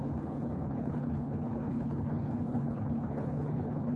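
A small golf-cart engine running steadily while driving, heard from aboard the cart as an even, low drone.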